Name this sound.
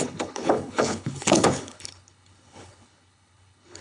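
hand tools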